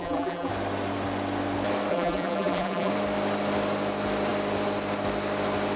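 An AZB 850 electric lawn mower's 850-watt copper-wound motor running at full speed with its 15-inch blade spinning: a loud, steady whine that gets a little louder about two seconds in. Near the end the pitch falls as the motor spins down when the clutch lever is let go.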